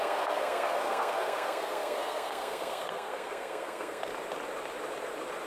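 Miniature railway carriage wheels rolling along the rails, clicking over rail joints about two or three times a second at first. After a couple of seconds the rolling noise grows quieter and the clicks come only now and then.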